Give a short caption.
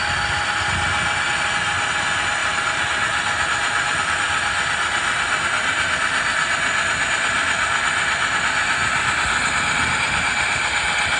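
ScaleTrains Rio Grande SD40T-2 model diesel locomotives pulling a freight train along the layout track, with a steady engine-like running sound.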